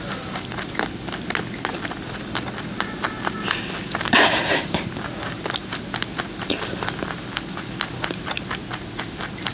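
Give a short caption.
A pet rabbit chewing and crunching its food close to the microphone: faint, rapid crunchy clicks.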